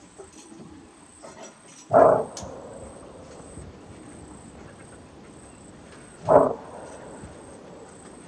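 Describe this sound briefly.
Greater kudu giving its bark alarm call.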